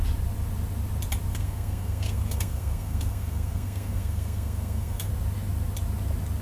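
Scattered computer mouse and keyboard clicks, about eight sharp ones spread out, over a steady low hum.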